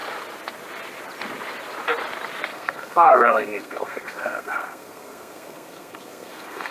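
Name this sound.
voice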